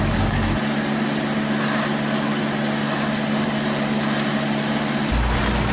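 Sliced bell peppers frying in plenty of oil in a pan, giving a steady sizzle. A low hum underneath changes abruptly twice.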